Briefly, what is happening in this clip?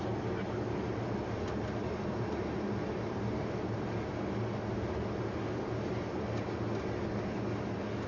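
Steady cockpit noise of a Boeing 727-200 on final approach with gear and flaps down: rushing airflow and engine noise.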